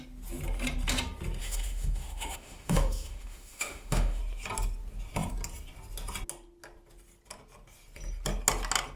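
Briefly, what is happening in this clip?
Thin steel wire handled against a wooden post, pulled through a hole in it and twisted tight by hand: irregular metallic scraping and clicking.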